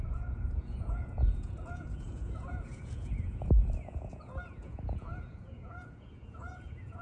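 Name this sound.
bird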